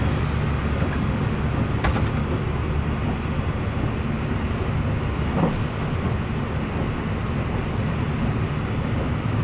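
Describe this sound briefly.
Steady rumble of a moving train heard from inside the passenger car.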